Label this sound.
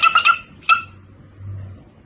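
animal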